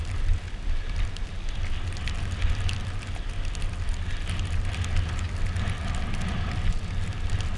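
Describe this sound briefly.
Bicycle riding over a snow-covered road: the tyres on the snow give a steady low rumble, with a scattered crackle of snow throughout.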